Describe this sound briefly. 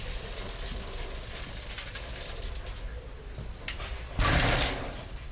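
A bicycle being handled at a workshop repair stand: faint rattles and clicks.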